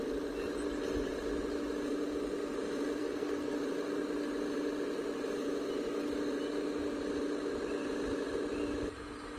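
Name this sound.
RC excavator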